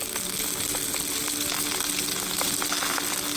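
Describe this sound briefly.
Trout fillet frying in oil, butter and garlic in a pan.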